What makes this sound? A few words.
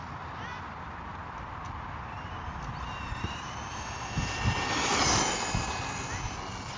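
RC car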